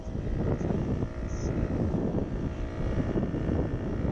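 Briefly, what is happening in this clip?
KTM Duke motorcycle riding along a road, heard from the rider's helmet.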